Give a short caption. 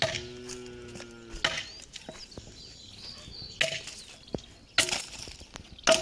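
Axe blows chopping into a wooden log, hewing it by hand into an ox-cart axle.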